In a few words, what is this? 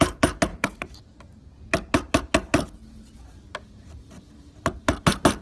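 mallet and chisel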